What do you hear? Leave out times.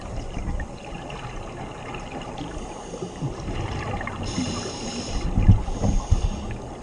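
Scuba divers' regulator exhalations heard underwater.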